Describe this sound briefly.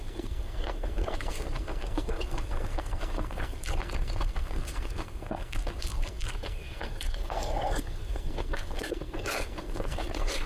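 Close-miked chewing and biting of a person eating, with crunching, many small wet mouth clicks and the odd click of chopsticks against a metal bowl.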